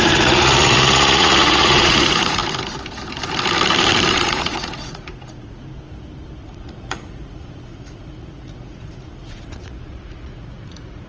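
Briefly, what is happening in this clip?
Antique electric sewing machine stitching, its motor worked by the knee lever.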